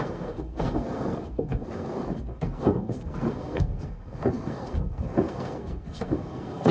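Mechanical outboard steering helm and push-pull steering cable being turned back and forth, with grinding, scraping strokes about once a second. The helm sounds a little crunchy because it has been underwater.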